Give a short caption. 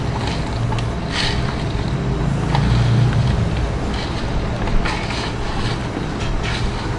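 Steady low rumble of a street-food stall's surroundings, with scattered short metal clinks and rattles of utensils and trays.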